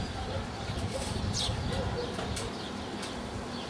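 Outdoor birds calling: a few short, high chirps that fall in pitch, about a second apart, over a low rumble.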